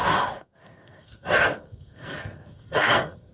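A woman breathing hard through her mouth, about five short, noisy breaths in and out, from the exertion of holding a glute bridge.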